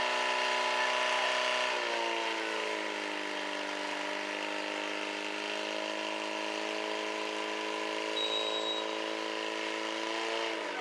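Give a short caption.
Portable fire pump engine running hard while feeding the attack hoses.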